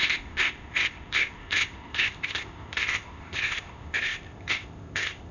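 Salt grinder being twisted by hand, a short grinding burst with each twist, about two to three a second, stopping shortly before the end.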